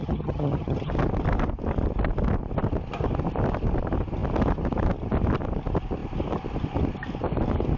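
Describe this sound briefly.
Loud wind buffeting the microphone of a bicycle-mounted camera at a road-riding speed of about 35 km/h, gusting unevenly throughout.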